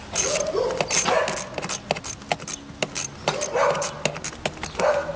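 Plastic clicks and knocks as the engine-bay cowl cover panel is handled and pressed down onto its clips, with four short pitched animal calls over it.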